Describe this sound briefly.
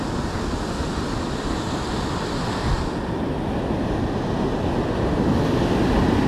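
Ocean surf breaking over shoreline rocks.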